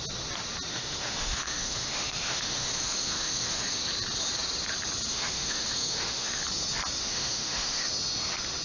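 Steady high-pitched chorus of insects, with scattered faint ticks and a short arching chirp about two seconds in.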